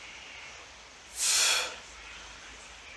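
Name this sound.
breathing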